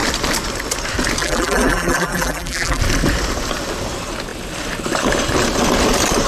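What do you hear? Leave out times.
Mountain bike riding over a bumpy dirt and grass trail: steady rolling noise with frequent knocks and rattles from the bike over the bumps.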